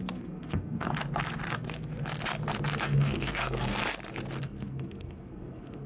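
Hockey trading cards being slid one behind another in the hands, a quick run of papery clicks and rustles that is busiest in the middle and thins out near the end.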